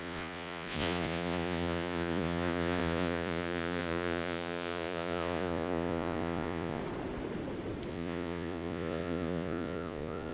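Rushing wind and water along a rocky river shore, starting with a sudden thump about a second in. Near the end comes a run of short, repeated chirping notes, about two or three a second.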